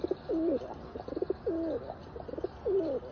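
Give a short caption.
Rock pigeons cooing.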